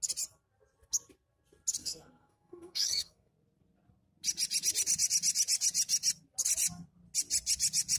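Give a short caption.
Male olive-backed sunbird singing.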